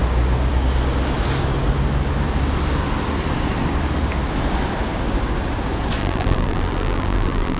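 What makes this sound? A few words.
engine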